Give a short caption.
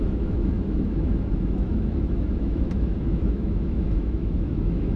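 Steady low rumble inside the cabin of a Boeing 737-800 rolling down the runway just after touchdown, with the ground spoilers up: engine and landing-gear noise that holds level, with no rise or fall.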